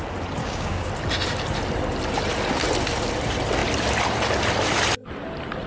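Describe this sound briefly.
Steady rush of flowing river water, growing slightly louder with a few brief louder surges.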